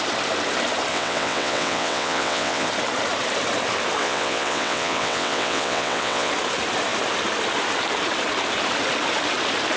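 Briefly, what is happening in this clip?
Steady rush of cascading creek water running over rocks, an even splashing hiss with no break.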